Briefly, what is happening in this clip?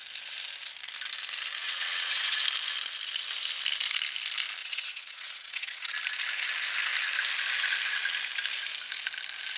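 Wooden rain stick tilted slowly so its filling trickles down inside it, giving a long, gradual, sustained rain sound: a steady high hiss of tiny pattering grains.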